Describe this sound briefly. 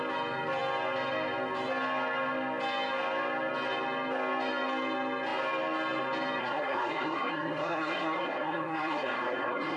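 Church bells cast by the Perner foundry, from a peal tuned C, E-flat, G and B-flat, swinging and ringing together in a steady stream of overlapping strokes.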